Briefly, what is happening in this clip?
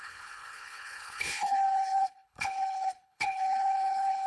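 Brass steam whistle on a small fire-tube boiler, blown by its pull cord.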